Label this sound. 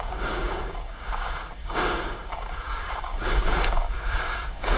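paintball shot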